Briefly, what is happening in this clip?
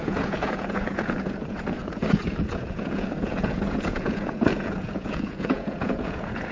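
Felt Decree 3 mountain bike riding over a rocky dirt trail: steady tyre noise on dirt and stones, with constant rattles and sharp knocks from the bike as it hits rocks.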